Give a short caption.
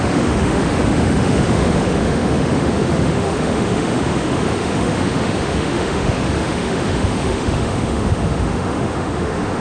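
Ocean surf breaking and washing up a sandy beach.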